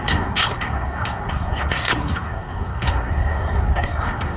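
A gate being opened by hand: faint, irregular clicks and light knocks, roughly one a second, from its latch and frame being worked.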